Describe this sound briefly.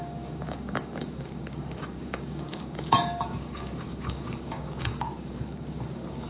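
Spoon stirring in a small steel pot of melted glycerine soap as hibiscus powder is mixed in: faint scraping and light clicks.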